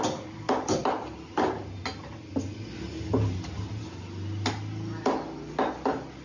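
Butcher's cleaver chopping mutton on a wooden log chopping block: a string of sharp chops, about one or two a second, with a pause near the middle.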